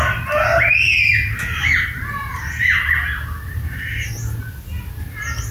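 Birds calling: a rooster's crow trailing off at the start, then several arched squawking calls over the next few seconds and faint high chirps, over a steady low rumble.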